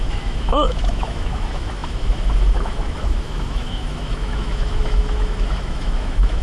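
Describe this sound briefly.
Kayak being paddled on open water: steady low wind rumble on the microphone over lapping water.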